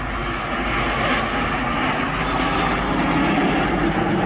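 Jet noise from the Red Arrows' nine BAE Hawk T1 jets flying in formation, a steady rushing sound that grows gradually louder as they accelerate round.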